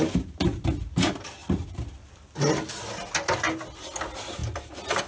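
A flexible silicone mould and its rigid fibreglass jacket being handled and fitted together: irregular knocks and clicks of the hard shell against the bench and mould, with rubbing of the silicone between them.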